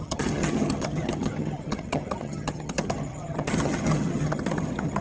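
Aerial fireworks going off in a fast, irregular string of sharp bangs and crackles, several shells bursting close together.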